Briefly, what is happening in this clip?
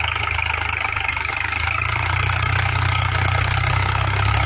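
New Holland 5510 tractor's three-cylinder diesel engine running steadily under load while pulling a cultivator through ploughed soil. It grows steadily louder as the tractor comes closer.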